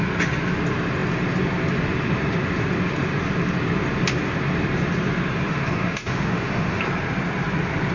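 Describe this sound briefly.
Chopped garlic and dried shrimp sizzling steadily in oil in a wok.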